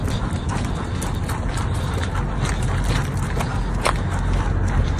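Footsteps of a walker and a dog on a sidewalk: a run of irregular clicks and scuffs, with one sharper click about four seconds in, over a steady low rumble.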